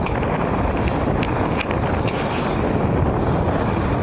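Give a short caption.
Wind buffeting the camera microphone on a boat under way: a loud, steady rushing noise.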